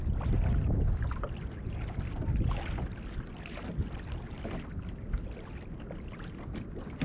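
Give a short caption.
Wind buffeting the microphone in uneven gusts over water slapping and washing against the hull of a Hobie Outback kayak sailing through light chop.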